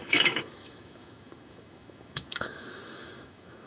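PTFE thread-seal tape being pulled and wrapped by hand onto a fitting's thread, a sharp crackle near the start and a shorter one about two and a half seconds in.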